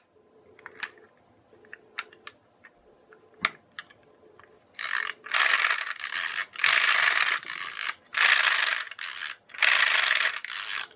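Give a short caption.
Pull-cord clockwork mechanism of a plastic turtle bath toy running.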